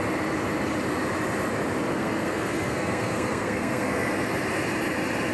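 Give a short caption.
Embraer Praetor 600 business jet in flight, its twin Honeywell HTF7500E turbofans making a steady jet rush.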